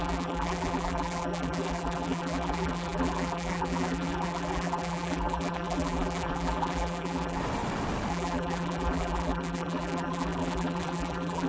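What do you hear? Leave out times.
Steady, loud running noise of the West Bengal Sampark Kranti Superfast Express at speed, heard from an open window of one of its coaches.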